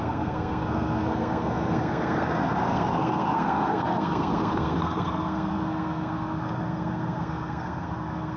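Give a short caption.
Diesel locomotive engine running with a steady low drone, the rear unit of a train moving away along the tracks.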